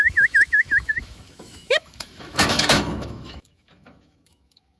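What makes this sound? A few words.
bird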